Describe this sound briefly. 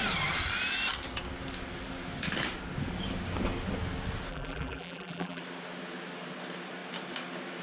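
Handheld cordless power tool whirring in short bursts as it spins out fasteners.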